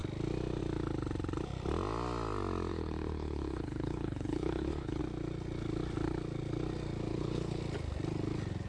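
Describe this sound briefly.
A small single-cylinder four-stroke trail motorcycle engine running loud and close, its revs swelling and falling.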